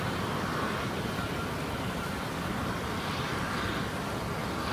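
Steady blizzard wind rumbling on the microphone, with a faint engine hum in the distance.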